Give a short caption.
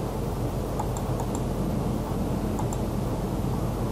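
A few short, faint clicks, scattered irregularly, over a steady low hum and hiss.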